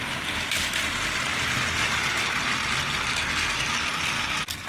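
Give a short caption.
Battery-powered Plarail toy train running on plastic track: the small motor and gearbox whirring steadily while the wheels rattle over the track joints.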